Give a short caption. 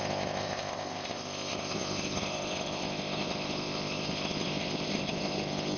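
A small engine running steadily.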